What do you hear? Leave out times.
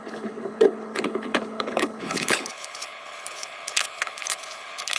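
Scattered clicks, knocks and light clinks of plastic pre-workout tubs, a scoop and a tumbler being handled.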